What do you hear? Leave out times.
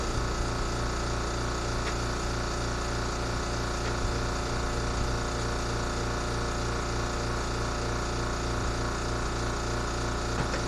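Air compressor running steadily without a break, with a few light clicks on top.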